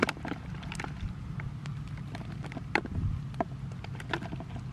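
Eels and small fish slapping and wriggling into a plastic bucket as a woven bamboo fish trap is shaken out over it: scattered sharp taps and knocks, several clusters, over a steady low rumble.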